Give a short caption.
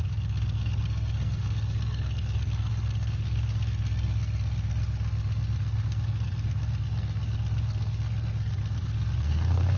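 Ford 302 small-block V8 boat engine idling steadily through open chrome headers.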